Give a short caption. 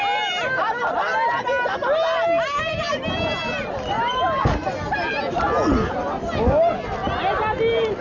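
Wrestling crowd of spectators, many high-pitched voices shouting and cheering over each other.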